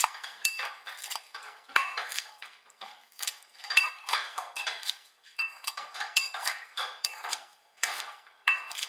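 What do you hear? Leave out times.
Chopsticks clinking and scraping against a ceramic bowl as kimchi is moved into it.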